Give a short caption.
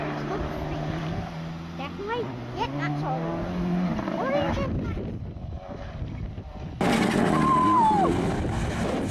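Rally car engine revving hard on a gravel forest stage, its pitch climbing and dropping in steps with each gear change.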